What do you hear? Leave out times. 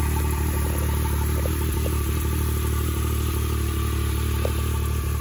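Can-Am Maverick X3 Turbo RR side-by-side's turbocharged three-cylinder Rotax engine idling steadily.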